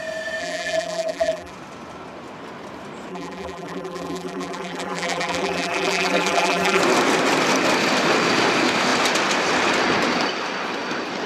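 Miniature passenger-hauling railway locomotive sounding a single steady whistle for nearly two seconds, then its freight train approaching and running close past, the wagon wheels clicking over the rail joints, loudest as the wagons go by and easing off near the end.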